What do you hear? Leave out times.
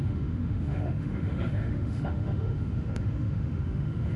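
Airliner cabin noise on the landing approach, heard from a window seat beside the engine: a loud, steady low roar of the jet engines and airflow, with a steady high whine above it. Faint voices come through at times.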